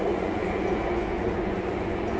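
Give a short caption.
SMRT C830C Alstom metro train running between stations, heard from inside the car.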